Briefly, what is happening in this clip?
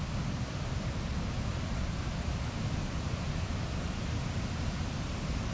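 A waterfall's steady rushing roar of falling water, loud.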